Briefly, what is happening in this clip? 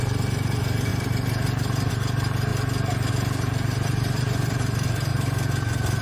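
Quad bike (ATV) engine running steadily, with no revving or change in pitch.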